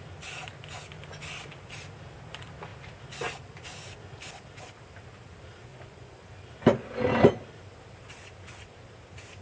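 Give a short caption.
Aerosol spray paint can hissing in many short bursts.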